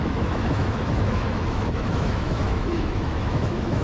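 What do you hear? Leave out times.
Freight train's loaded double-stack container well cars rolling past at close range: a loud, steady rumble of steel wheels on the rails.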